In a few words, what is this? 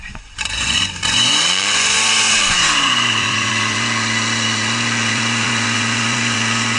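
fire pump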